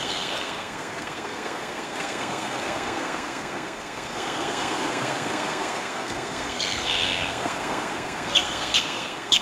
Boddam, Dunrossness, south Shetland - Oystercatchers and Terns (I think?)
After visiting the Croft House Museum, I was so struck to see sheep grazing right beside the sea that I wanted to document the maritime sonic texture of the situation. Seabirds are a huge feature of the soundscape in Shetland, and I think in this recording, what you can hear are Terns and Oystercatchers. Recorded with Audio Technica BP4029 and FOSTEX FR-2LE.